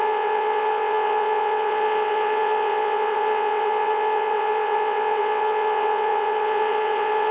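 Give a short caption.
DCC sound decoder's recording of a Class 37/9's Mirrlees MB275T diesel engine idling steadily, played through the model's small EM2 speaker.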